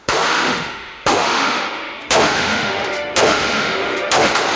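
Handgun fired five times at a steady pace, about one shot a second, each report ringing out in the echo of an indoor shooting range.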